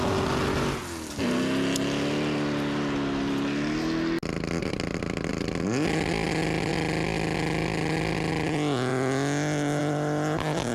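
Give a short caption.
Rally car engines revving hard on a gravel stage, the pitch climbing and falling again and again as the cars accelerate, shift and lift. The sound changes abruptly a few times.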